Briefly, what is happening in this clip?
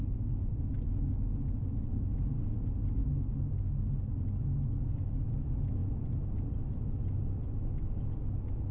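A car driving: steady low engine and road rumble.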